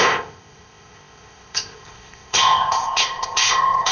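A metal fork scraping and knocking on the bottom of an empty stainless-steel pressure cooker pot while stirring dry curry powder. From about two and a half seconds in, a quick, uneven series of strikes sets the pot ringing like a bell.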